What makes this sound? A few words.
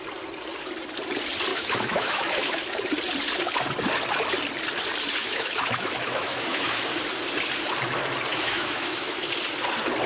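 water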